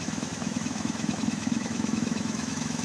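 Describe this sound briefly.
Yamaha Grizzly 700 ATV's single-cylinder engine running through an aftermarket Audio Pipe exhaust. The engine runs continuously.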